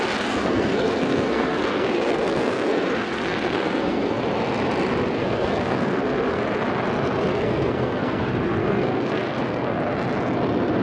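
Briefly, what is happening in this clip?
An Avro Vulcan bomber's four Rolls-Royce Olympus turbojets at takeoff power: a loud, steady jet noise through the takeoff roll and climb-out.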